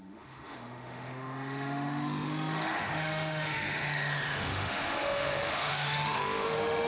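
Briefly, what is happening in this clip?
Classic rally car at full race pace on a tarmac stage.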